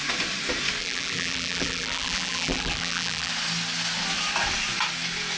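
Sausages sizzling steadily as they fry in a pan, with a few sharp clicks and knocks, the loudest about four and a half seconds in.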